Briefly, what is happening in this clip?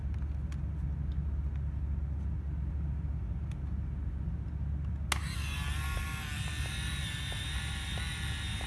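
A few small handling clicks.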